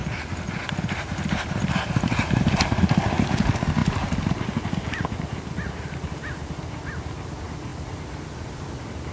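Hoofbeats of two racehorses galloping on a dirt track, growing louder as they pass close, loudest about two and a half seconds in, then fading as they move away.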